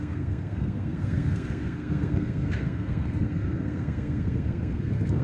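Wind buffeting the microphone on open mudflat: a loud, steady low rumble, with a faint hum underneath.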